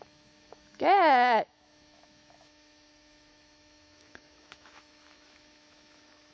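A short wavering vocal sound, a warbling 'ooo' whose pitch wobbles several times, about a second in. Under it, a steady electrical hum from the tape recording and a few faint ticks of handling.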